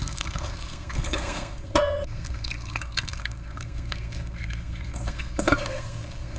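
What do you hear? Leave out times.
Liquid dripping and sloshing while food is handled, with scattered clicks of cookware.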